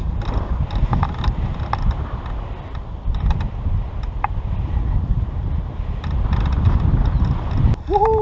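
Wind from a paraglider's flight buffeting the camera microphone: a steady low rumble, with scattered small clicks and creaks.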